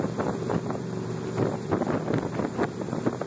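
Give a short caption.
Motorboat engine running steadily under way, heard from aboard, with the rush of water in the wake and wind buffeting the microphone. Frequent short thumps and slaps cut through it.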